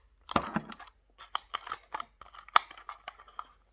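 Clear plastic blister pack crackling and crinkling as it is worked and pulled open by hand, in irregular sharp clicks and rustles.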